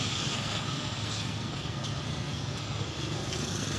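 Steady road traffic: motor scooters and cars passing along the bridge road, with a constant low engine and tyre noise.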